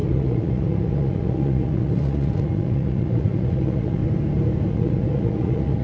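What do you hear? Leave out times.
Boeing 777's turbofan engines during the climb after takeoff, heard inside the passenger cabin as a steady rumble with a held hum over it.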